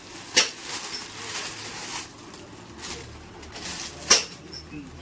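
Clear plastic packaging rustling and crinkling as a bundled nylon fishing net is handled and unwrapped, with two sharp snaps, one about half a second in and a louder one near the end.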